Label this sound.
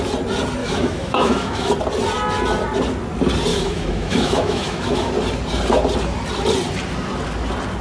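wok stirring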